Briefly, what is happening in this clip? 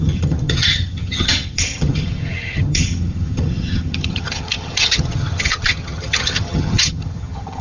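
Kitchen handling sounds: a string of clicks, knocks and scrapes as a stove knob is turned and a moka pot is handled.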